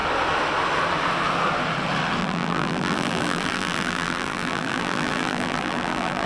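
A full gate of 450cc four-stroke motocross bikes at full throttle off the start, their engines blending into one loud, steady blur of noise with no single engine standing out.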